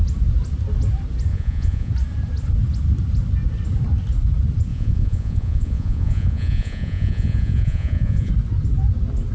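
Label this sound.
rooster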